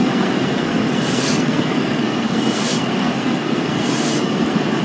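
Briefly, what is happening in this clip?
Steady low hum of distant road traffic.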